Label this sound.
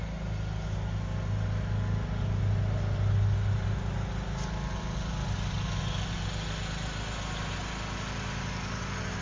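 engine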